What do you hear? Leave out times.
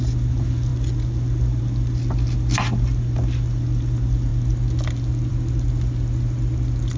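Food-preparation sounds over a steady low hum.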